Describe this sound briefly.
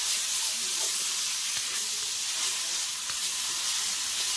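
Butter sizzling with a steady hiss as it melts and foams in a hot pot, pushed around with a spatula.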